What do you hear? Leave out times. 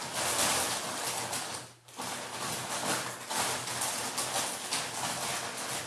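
Irregular clicking and clattering of small spring clamps being handled and clipped on to press a freshly glued phone screen down.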